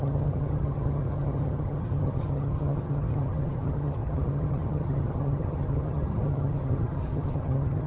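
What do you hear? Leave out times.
Steady drone inside the cabin of a Renault Logan cruising on the highway: its 1.6 eight-valve K7M petrol engine held at about 2500 rpm in fifth gear with the throttle steady, together with road noise.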